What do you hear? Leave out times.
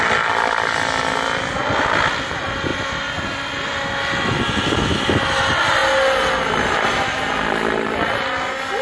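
Align T-Rex 700 Pro electric model helicopter flying overhead: the rotor and motor whine swells and fades several times as it manoeuvres and passes, its pitch gliding up and down.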